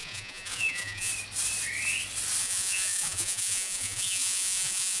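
Bird chirping: a few short whistled notes, each gliding up or down, about a second apart, over a low steady hum.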